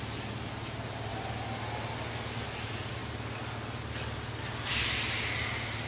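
Electric commuter train standing at a station platform, giving a steady low hum. About five seconds in there is a loud burst of compressed-air hiss from the train, lasting just over a second.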